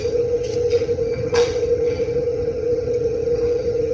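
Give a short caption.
A steady, unchanging mid-pitched tone.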